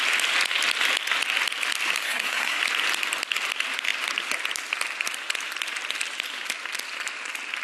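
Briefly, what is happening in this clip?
A small audience applauding, with separate hand claps standing out; the applause slowly dies down.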